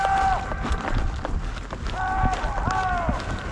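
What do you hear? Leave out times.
Hoofbeats of a ridden horse moving through dry grass, heard from the saddle as irregular low thumps and rumble.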